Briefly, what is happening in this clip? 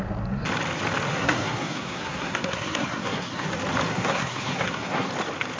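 Steady wind and road rush heard from a camera on the hood of a vehicle driving a dirt track: an even, airy hiss with little low rumble.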